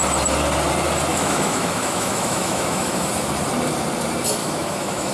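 Heavy cargo trucks and cars running slowly down a steep mountain road: a steady low engine drone over road noise that eases about one and a half seconds in, with a brief high hiss near the end.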